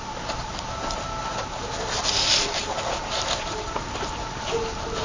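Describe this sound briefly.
Irregular crunching and scuffing of footsteps in fresh snow, with a few louder rustles.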